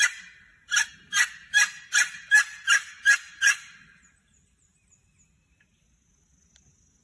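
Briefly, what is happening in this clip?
Turkey yelps: a run of about eight sharp, evenly spaced notes, a single note after a pause.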